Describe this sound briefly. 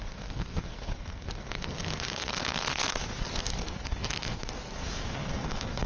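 Film soundtrack of rustling and scattered sharp clicks.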